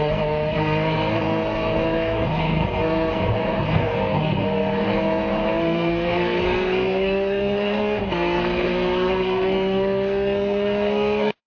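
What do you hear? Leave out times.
Porsche GT3 R race car's flat-six engine heard from inside the cockpit at racing speed.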